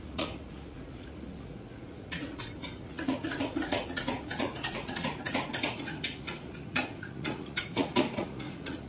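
Metal spatulas chopping and scraping ice-cream mix on the frozen steel plate of a rolled-ice-cream cold pan: one tap about half a second in, then from about two seconds in a fast run of sharp metallic clicks and scrapes, several a second.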